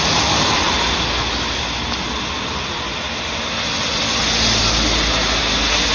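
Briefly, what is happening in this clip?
Vehicles passing on a rain-wet road, tyres hissing on the wet surface with a low engine hum under the first.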